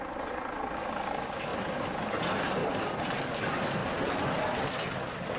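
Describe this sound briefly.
Loud, dense sound of a riot-police eviction: a jumble of voices and vehicle noise.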